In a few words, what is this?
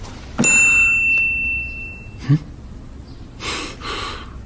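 ding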